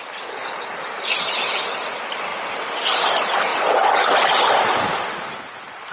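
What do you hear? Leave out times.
Small ocean waves breaking and washing up over a beach of shells and pebbles, a steady hiss of water.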